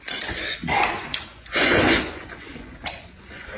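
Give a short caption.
Hot and sour noodles and broth being slurped from a bowl: a series of short, noisy slurps with chewing and quieter gaps between.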